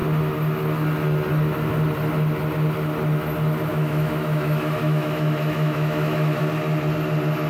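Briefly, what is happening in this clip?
Three 40 hp outboard motors pushing a longboat at speed, running steadily at a constant pitch.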